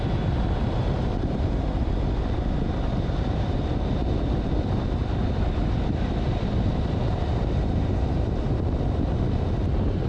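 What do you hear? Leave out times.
BMW F700GS parallel-twin motorcycle engine accelerating.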